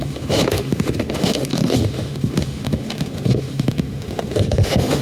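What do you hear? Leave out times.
Clear slime with foam beads being squished and pressed between the fingers, giving faint, irregular crackles and clicks.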